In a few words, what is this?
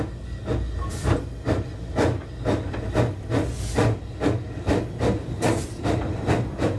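steam locomotive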